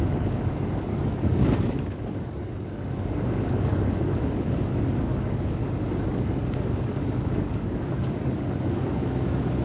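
Big rig's diesel engine and road noise droning steadily inside the cab at highway speed, with a single thump about one and a half seconds in.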